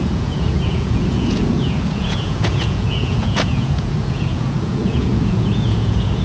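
Outdoor ambience: a steady low rumble with faint, repeated bird chirps and a few light clicks.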